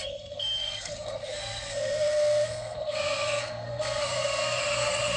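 Small electric gear motors of a handmade RC model excavator whirring and whining as it works, with the pitch wavering and a few brief stops and restarts.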